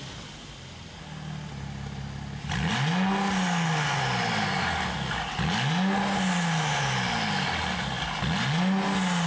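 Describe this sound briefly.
Mercedes-AMG C43's twin-turbo V6 through a catless valved aftermarket exhaust, cold-started and held at a steady fast idle.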